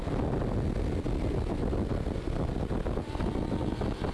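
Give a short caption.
Sport motorcycle at high speed: a steady roar of wind over the rider's microphone, with the engine running underneath.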